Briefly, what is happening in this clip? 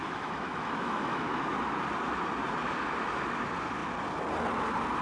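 Police car sirens sounding as cars on blue lights approach through traffic: a rising wail.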